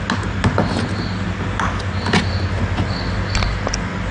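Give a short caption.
Scattered plastic clicks and knocks as wiring connectors are handled and clipped into the plastic housing of a car air-conditioning blower and evaporator unit.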